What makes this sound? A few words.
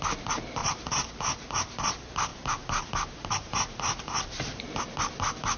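pencil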